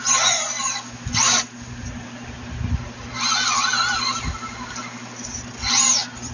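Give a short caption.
Electric drive motor of a 1/18-scale Furitek Fury Wagon RC crawler whining in short throttle bursts that rise and fall in pitch as it climbs over rock, with a few low knocks from the tyres and chassis on the stones.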